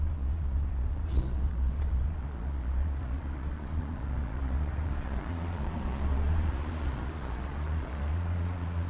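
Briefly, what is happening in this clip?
City street traffic.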